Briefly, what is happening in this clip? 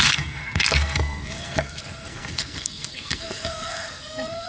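Earth being tamped down around the base of a freshly set wooden pole with long wooden sticks.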